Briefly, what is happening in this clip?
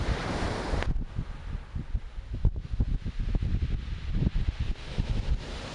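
Waves washing on a shingle beach, with wind on the microphone, the noise swelling and fading.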